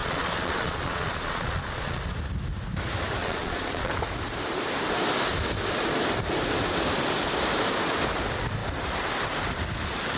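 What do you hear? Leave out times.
Sea waves washing and surging among ice floes, a continuous noisy rush that swells and eases, with wind buffeting the microphone.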